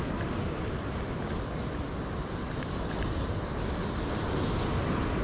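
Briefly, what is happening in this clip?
Steady rushing noise of wind buffeting the microphone over rough surf, heaviest in the low end.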